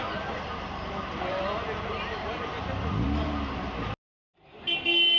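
Busy street with many people talking as they walk and cars passing. The sound cuts out for about half a second a little after three and a half seconds in, and a car horn then sounds briefly.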